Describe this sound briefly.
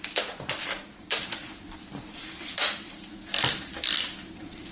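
Hand ratchet clicking in short strokes as the oil pan bolts on a 700R4 automatic transmission are run down and tightened, with a few brief high tones and a low steady hum underneath.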